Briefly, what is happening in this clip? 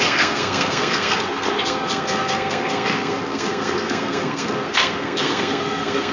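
Metal ladle clattering fast and rhythmically against a wok during wok cooking, over a steady kitchen hum.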